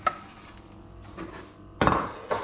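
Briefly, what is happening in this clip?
Chef's knife slicing raw chicken breast on a wooden cutting board.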